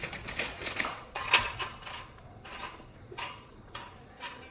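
Dry square biscuits being set down one by one in a granite-coated baking tray: a run of light clicks and taps, the loudest about one and a half seconds in, growing sparser later.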